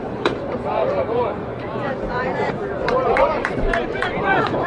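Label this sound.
baseball bat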